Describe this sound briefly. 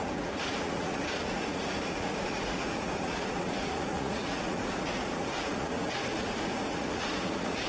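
Double-deck passenger coaches rolling past a station platform: a steady, loud rumble of the train.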